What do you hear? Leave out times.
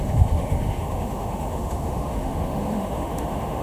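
Steady, distant low rumble of a four-engined BAe 146 jet airliner rolling out on the runway after landing.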